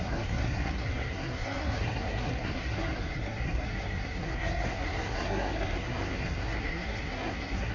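Onboard sound of an S5000 open-wheel race car's Ford 5.0 V8, heard from the cockpit under wind and road noise. The car brakes and changes down from fourth to third, then holds a steady part-throttle note through the corner, its pitch dipping and rising gently.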